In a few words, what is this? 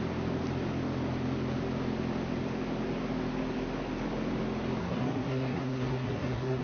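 machine hum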